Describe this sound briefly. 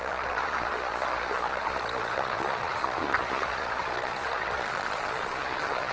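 River water running past in a steady rush.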